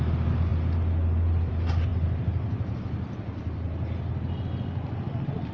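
Low steady engine rumble that eases off after about two and a half seconds, over general street noise, with a single click about two seconds in.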